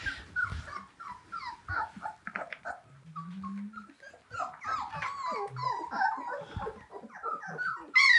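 German Shorthaired Pointer puppies whining and whimpering in many short, high squeaks, with one louder cry near the end.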